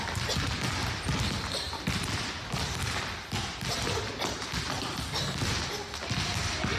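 Rope skipping: a jump rope slapping the floor and feet landing, a fast, uneven run of thumps.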